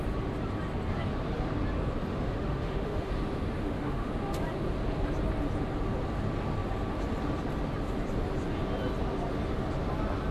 paris, gare de lyon, main hall, train platform
atmosphere at the station main hall, an announcement
cityscapes international: socail ambiences and topographic field recordings
13 October, 16:30